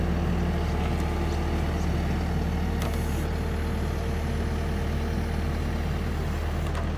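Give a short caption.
Compact track loader engine running steadily under load while its grapple pulls a post out of the ground.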